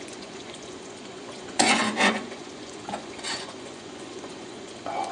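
Metal spoon scraping against a skillet as cream sauce is spooned out, a few short scrapes about two seconds in and again near three and a half seconds, over the faint sizzle of the sauce still on the heat.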